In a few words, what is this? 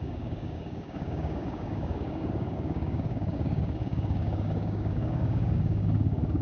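helicopter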